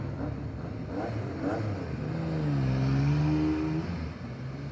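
Racing sidecar outfit's engine running and revving, its note dipping in pitch and rising again midway, then growing quieter near the end.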